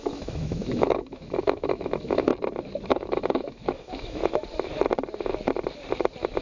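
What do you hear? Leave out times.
Walking through snow with a body-worn camera: footsteps and the rubbing and knocking of a backpack and its gear against the microphone, with people's voices.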